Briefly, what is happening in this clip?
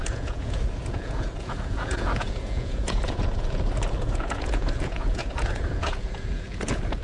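Mountain bike riding over a rough dirt trail: wind rumbling on the microphone, with tyre noise and frequent sharp rattles and clicks from the bike.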